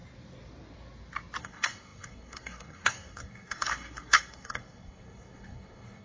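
Plastic nesting cups clicking and knocking together as they are handled and fitted into one another. There is an irregular run of sharp clicks from about one and a half seconds in to nearly five seconds, the loudest just past four seconds.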